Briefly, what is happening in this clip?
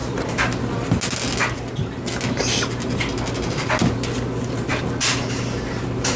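Bead-filled slime being kneaded and squeezed by hand: irregular squelches and sharp pops, over a steady low hum.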